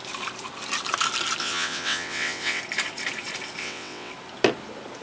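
Squeeze wash bottle spraying MilliQ water in uneven spurts onto glass slides in a polypropylene container. A single sharp knock comes near the end.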